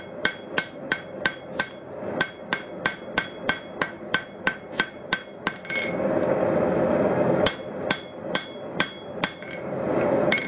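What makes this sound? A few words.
hammer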